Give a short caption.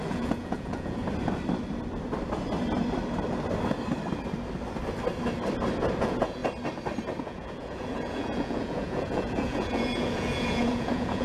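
Freight train cars rolling past close by: a steady rumble of wheels on rail with clacking over rail joints and a steady low hum.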